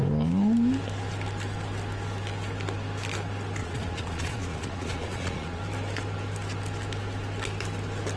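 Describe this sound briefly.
Small clicks and rustles of hands working a textile cable sleeve around a bundle of printer wires, over a steady low hum.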